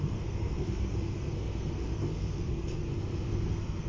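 Steady low rumble of a TER regional train on the move, heard from inside the passenger coach.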